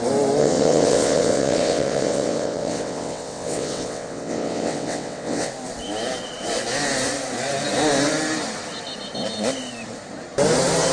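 Several motoball motorcycles' engines revving up and down, their pitches rising and falling over one another as the riders manoeuvre. The engines get abruptly louder near the end.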